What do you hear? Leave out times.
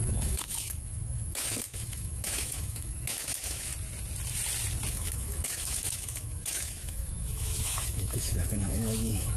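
Irregular sharp knocks and cracks, close and uneven in spacing, with a faint steady hiss behind them.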